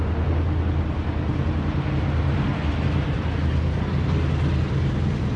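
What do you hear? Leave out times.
Street traffic passing close by.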